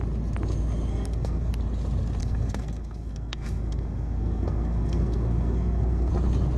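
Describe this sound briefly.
Steady low rumble of a moving road vehicle, its engine droning with a pitch that shifts a few times as it drives, with faint rattles over it.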